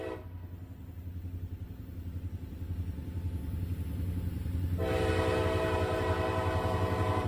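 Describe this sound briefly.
Diesel freight locomotives approaching with a low engine rumble that builds as they draw close.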